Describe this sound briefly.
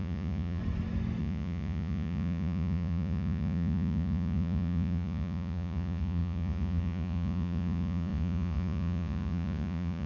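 Nissan GT-R T-Spec's 3.8-litre twin-turbo VR38DETT V6 idling steadily.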